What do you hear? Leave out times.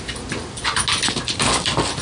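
Small dog and kitten scuffling in play.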